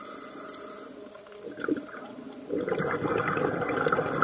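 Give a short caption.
Scuba diver breathing underwater through a regulator.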